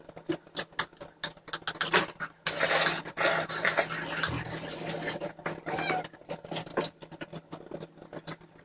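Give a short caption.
A man slurping and eating instant cup noodles, in repeated short noisy bursts with pauses between.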